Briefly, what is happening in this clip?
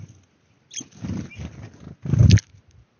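Blue tits and great tits at a feeder: a few faint high call notes and several short fluttering, rustling bursts of wings and pecking.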